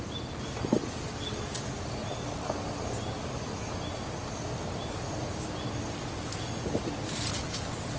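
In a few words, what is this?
outdoor ambience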